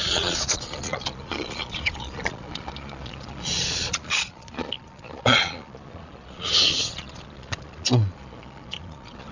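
Close-up eating sounds from a spicy mukbang: wet chewing and lip-smacking clicks, with several short, sharp hissing breaths drawn through the mouth against chilli heat. A brief low grunt comes near the end.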